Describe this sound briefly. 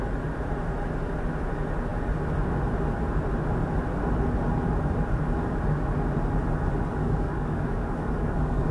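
Car driving.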